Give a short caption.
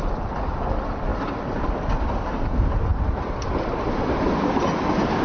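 Tram running along its rails, heard from on board.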